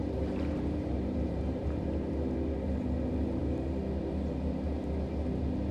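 Steady ambient drone of several held low tones over a constant rushing of water from a small rocky stream, with a deep pulsing rumble underneath.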